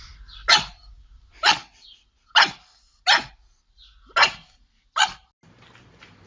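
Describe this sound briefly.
Pug barking.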